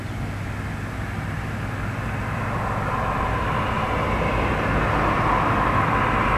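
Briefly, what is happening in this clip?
A low steady hum.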